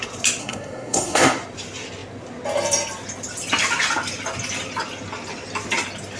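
Milk pouring from a plastic sachet into an empty stainless steel saucepan: a steady splashing stream that starts about two and a half seconds in. A few short clicks come before it.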